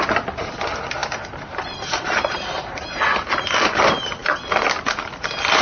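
Packaging and small parts being handled: irregular rustling and clattering as the next item is taken out, with a sharp knock about three and a half seconds in.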